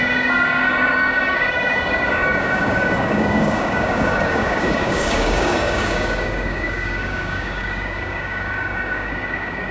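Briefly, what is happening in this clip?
Two-tone sirens of several emergency vehicles sounding at once, their high and low notes alternating and overlapping, over passing street traffic.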